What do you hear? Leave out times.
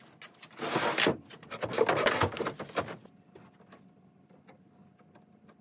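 Power drill driving screws into a plywood frame in many short bursts, a few rising in pitch as the motor speeds up, with knocks of wood being handled between them.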